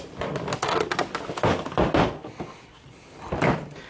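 Things being rummaged through and handled: a rustling clatter, then a few sharp knocks and thuds as objects are picked up and set down, the loudest two close together about two seconds in and another near the end.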